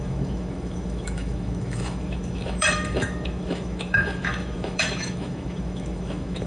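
A metal fork clinking against a dinner plate three times in quick succession, each clink ringing briefly.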